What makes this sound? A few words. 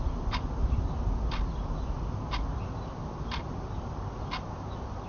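clock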